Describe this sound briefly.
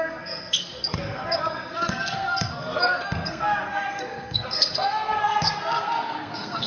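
Basketball game on a wooden court in a large hall: a ball bouncing repeatedly on the floor, with players' and onlookers' voices calling out throughout.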